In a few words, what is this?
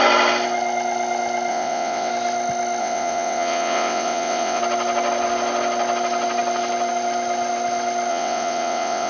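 metal lathe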